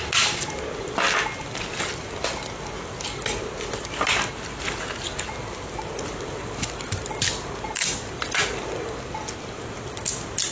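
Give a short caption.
Machete blade striking dry bamboo in single sharp knocks.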